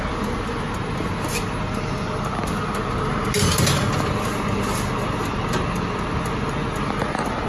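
Metal baking tray clattering against the wire oven rack as it is slid in, one short loud clatter a little over three seconds in, over a steady low hum.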